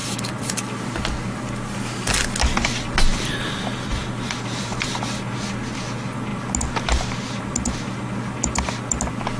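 Scattered light clicks and taps, irregular and a few to the second, the sharpest about three seconds in, over a steady low hum.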